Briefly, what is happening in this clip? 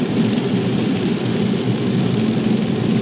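Steady noise inside a car driving on a rain-soaked expressway in heavy typhoon rain: tyres hissing on the wet road and rain on the windscreen and roof, with a low road rumble underneath.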